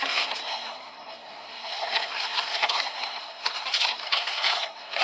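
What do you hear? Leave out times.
Brown paper envelope rustling and crinkling in uneven spells as banknotes are pulled out of it and handled.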